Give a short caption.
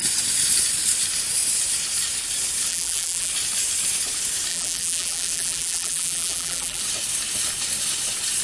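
Can of polyurethane expanding foam hissing steadily as foam is sprayed into gaps.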